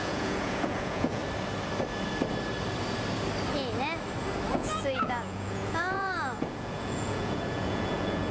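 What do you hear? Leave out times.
Shinkansen bullet trains moving along the platform, with steady running noise.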